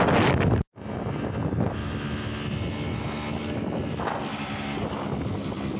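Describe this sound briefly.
Motorcycle engine running steadily while riding, under wind rushing over the microphone.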